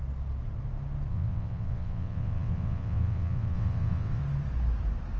poems garden, Via Pasquale Besenghi, Trieste, Italy - sitting poem
sedeč v tišini mračne sobe, toplo mračne
z utripi, vmes med bližino teles
čuteči, drsiš po njem
trenutki utripajoče čutnosti
in ranjenosti
od drugega, od sebe
hočeš še bližje, nastavljaš telo besede
razpiraš čas, da dosegaš najtanjše tančice, v besedah
hočeš čutiti samost, v kateri počiva prašno jutro poletnega žvrgolenja
September 2013